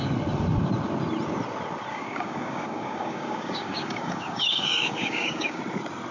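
Rural field ambience: birds chirping and a steady high insect buzz, with grass rustling in the first second. The loudest moment is a short burst of bird chirps about two-thirds of the way in.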